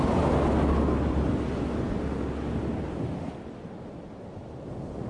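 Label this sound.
wind noise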